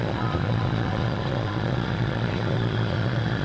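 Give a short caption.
Outboard motor idling steadily with a constant low hum.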